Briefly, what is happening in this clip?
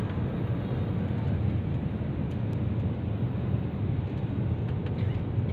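Steady low cabin rumble of a passenger jet's engines heard from inside the cabin.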